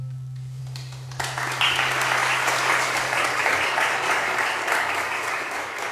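The final low note of a violin-and-cello duo dies away. About a second in, the audience starts applauding, growing fuller half a second later and tapering slightly near the end.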